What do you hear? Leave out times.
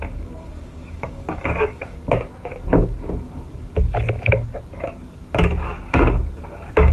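Hard plastic parts of a Bakugan battle arena being handled and fitted together, in irregular knocks and clatters.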